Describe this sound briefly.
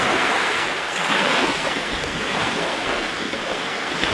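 Small Lake Superior waves washing up on a sand beach.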